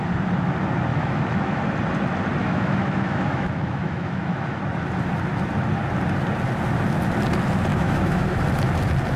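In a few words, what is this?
car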